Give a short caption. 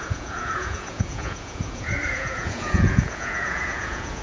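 Crows cawing in runs of several harsh calls with short pauses between, alongside a few dull low thumps.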